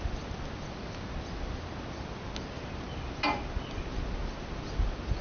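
Backyard ambience: a low rumble of wind on the microphone, a few faint high bird chips, and one sharp tap a little past halfway.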